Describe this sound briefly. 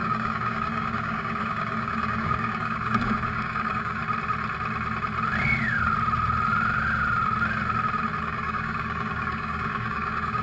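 Adventure motorcycle engine running while riding along a dirt track. Its pitch rises and falls with the throttle.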